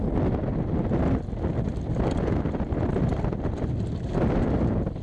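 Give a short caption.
Mountain bike ridden down a dirt trail: wind buffeting the action camera's microphone over a steady rumble of tyres on the ground, with frequent clicks and clatters of the bike over rough terrain.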